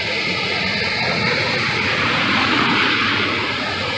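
A car driving through deep flood water, its wheels throwing up spray: a rushing hiss of water that swells and then fades as it passes.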